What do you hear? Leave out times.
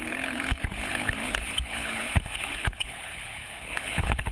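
Dirt bike engine running hard around a motocross track, heard through heavy wind buffeting and frequent knocks on an onboard camera microphone.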